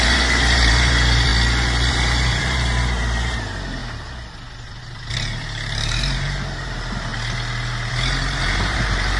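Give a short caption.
Kubota M8540 tractor's diesel engine working under load while it pushes soil with a front dozer blade, with a steady high whine over the engine.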